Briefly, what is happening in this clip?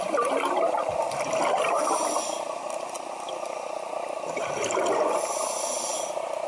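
Scuba diver breathing underwater, heard through the camera housing: a hiss from the regulator and bursts of bubbling exhaust, repeating a few times.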